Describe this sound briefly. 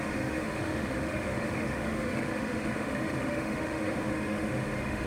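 Several metal fidget spinners whirring on their ball bearings, a steady hum.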